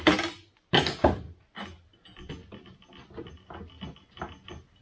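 Clamps being set around a glued-up laminated wooden net frame. Two loud knocks as the clamps are handled against the form, then a run of quick clicks, about four a second, as bar clamps are ratcheted on.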